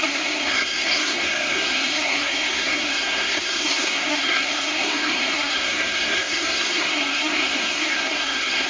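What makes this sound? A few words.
CNC router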